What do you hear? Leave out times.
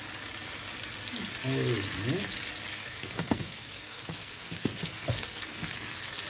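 Beef burger patties sizzling in a frying pan.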